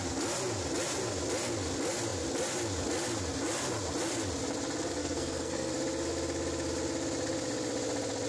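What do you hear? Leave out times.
Ducati Desmosedici MotoGP V4 racing engine running on the stand.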